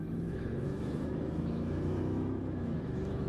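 Mercedes-Benz CL500's V8 engine and AMG sport exhaust heard from inside the cabin as the car accelerates away, the engine note building over the first half-second and then holding steady.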